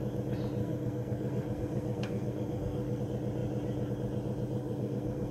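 A steady mechanical hum, even in pitch and level, with a few faint ticks.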